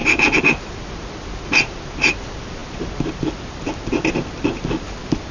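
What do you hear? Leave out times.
A dip pen's nib working on drawing paper.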